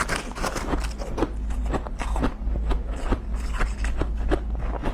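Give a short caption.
Crunching bites of freezer frost (loose white ice) between the teeth, mixed with a metal spoon scraping and scooping the frost in a plastic tub: a dense run of crackly crunches.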